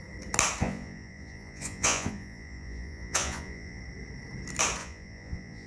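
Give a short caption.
Scissors snipping through a thick bundle of acrylic yarn, trimming a pom-pom.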